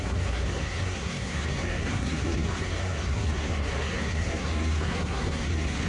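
Gusting wind from a tropical storm's outer bands buffeting the microphone: an uneven low rumble under a steady hiss, growing a little stronger near the end.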